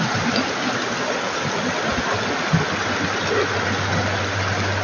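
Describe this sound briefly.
Shallow rocky stream rushing over boulders and small cascades: a steady, even rush of splashing water.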